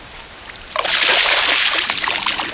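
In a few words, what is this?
water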